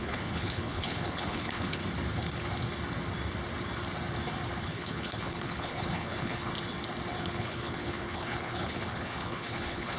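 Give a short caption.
Steady rain falling during a thunderstorm, with a few sharp ticks of drops striking close by and a steady low hum underneath.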